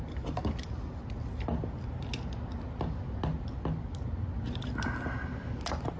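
Utility knife blade slicing through a heat-softened PEX-A expansion ring on the pipe. Scattered small clicks and scrapes of the blade on the plastic, with a brief squeak about four and a half seconds in.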